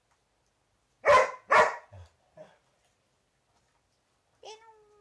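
A dog barking twice in quick succession, then a couple of softer barks, and a short drawn-out cry near the end.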